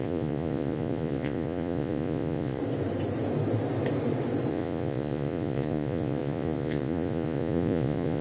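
Steady low mechanical hum, even in level throughout, with a few faint small clicks scattered through it.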